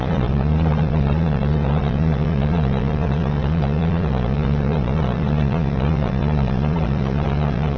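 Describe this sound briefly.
Canal tour boat's engine running steadily as the boat cruises.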